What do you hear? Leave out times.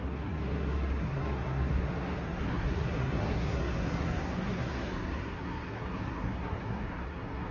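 City street traffic: cars and other motor vehicles passing, a steady hum of engines and tyres.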